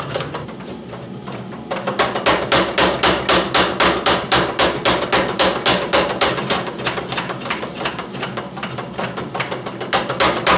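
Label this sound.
power hammer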